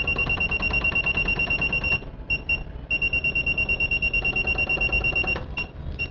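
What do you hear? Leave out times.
Control panel of a Juki LBH-1790 buttonhole sewing machine beeping in a fast, even string of high-pitched beeps as its value key is pressed and held to step the Y feed motor origin setting.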